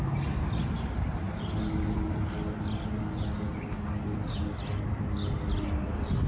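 Bird chirping repeatedly, short high calls about twice a second, over a steady low rumble.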